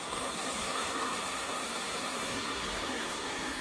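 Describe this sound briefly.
Robit V7s Pro robot vacuum cleaner running on a hardwood floor in random cleaning mode.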